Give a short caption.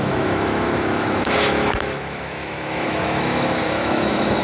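Steady hum of motor vehicles or engines.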